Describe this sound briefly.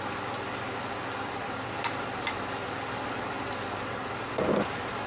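Creamy gnocchi sauce simmering and sizzling steadily in a frying pan.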